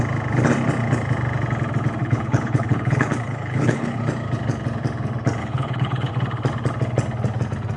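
Two-stroke motorcycle engine idling while still cold, running steadily with an uneven, crackly exhaust note.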